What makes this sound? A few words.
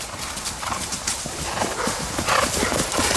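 horse hooves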